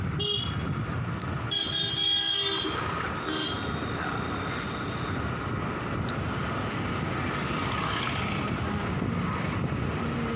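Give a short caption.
Steady wind and road noise on a moving two-wheeler.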